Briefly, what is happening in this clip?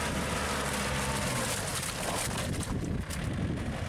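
Yanmar tractor's engine running steadily as its cage wheels work through the paddy mud.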